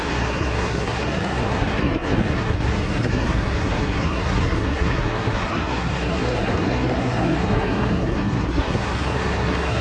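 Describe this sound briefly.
Rental go-kart engine running hard around the track, heard from a camera mounted on the kart, mixed with heavy wind noise on the microphone at a steady loud level.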